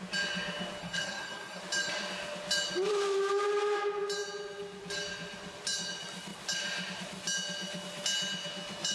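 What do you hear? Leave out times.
Narrow-gauge steam locomotive working a train, chuffing in a steady even rhythm.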